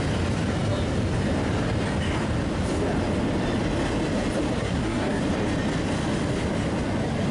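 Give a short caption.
A CSX double-stack intermodal freight train passing close by: a loud, steady noise of steel wheels running over the rails as the loaded container cars roll past.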